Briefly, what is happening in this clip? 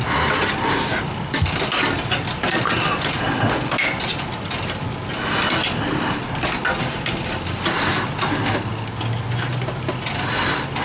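Irregular clicks, taps and light scrapes of a KitchenAid toaster's metal shell and internal parts being handled and fitted together during reassembly.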